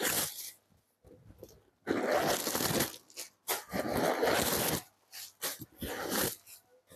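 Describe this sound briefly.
A genuine-leather sling bag being handled and unzipped.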